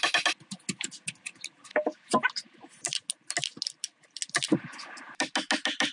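Hatchet chopping and notching logs: a fast run of sharp wooden strikes at the start, then irregular clusters of blows, some with a short hollow ring. The strikes stop about two-thirds of the way through and a faint steady hiss is left.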